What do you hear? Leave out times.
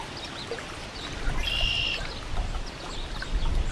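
Gusty wind buffeting the microphone in uneven swells, over small waves lapping against a rocky lakeshore.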